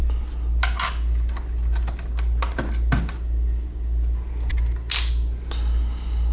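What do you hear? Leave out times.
Scattered clicks, taps and brief scrapes from a mechanical keyboard with its keycaps removed, being handled and cleaned.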